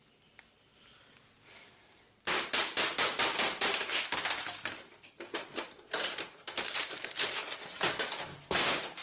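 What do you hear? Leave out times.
A long stretch of crashes, thuds and breaking, like things being smashed in a small room.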